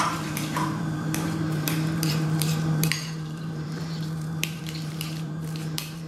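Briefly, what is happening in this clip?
Metal fork mashing and stirring devilled-egg yolk filling in a small glass bowl.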